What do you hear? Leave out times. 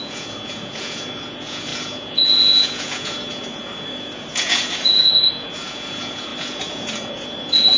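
Microwave oven door clicking open.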